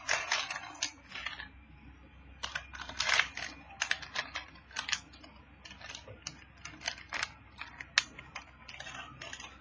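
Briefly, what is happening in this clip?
Computer keyboard keys clicking in irregular spurts.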